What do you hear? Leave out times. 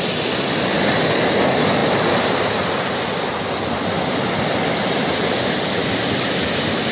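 Sea waves breaking and washing up a pebble beach.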